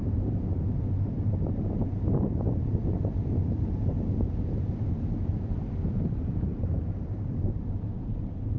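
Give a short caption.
Car driving over a loose stone-chip surface.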